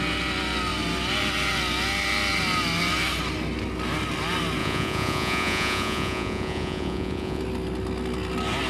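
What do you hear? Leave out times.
Case skid steer's diesel engine and hydraulics running steadily, heard from inside the cab, while a chainsaw outside revs and cuts in three bursts with its pitch rising and falling under load.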